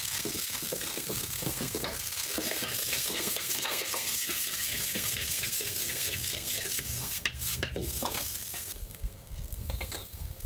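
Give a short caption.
Fried rice sizzling in a wok as it is stirred and tossed, the metal ladle scraping and striking the wok over and over.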